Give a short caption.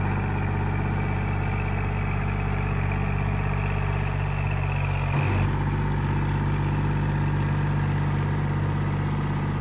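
Kubota L2501 tractor's three-cylinder diesel engine running steadily at a constant speed while pushing snow.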